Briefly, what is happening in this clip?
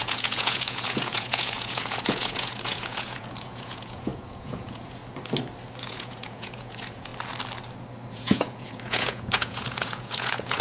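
Kraft paper crinkling and rustling in irregular bursts as a gimbap roll is wrapped in it by hand.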